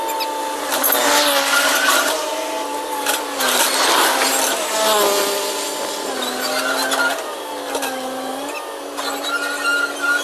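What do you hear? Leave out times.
Caterpillar 320 hydraulic excavator's diesel engine running under load with a whining drone that rises and falls in pitch as the machine tracks and moves its boom, with sharp metal clanks and knocks scattered throughout.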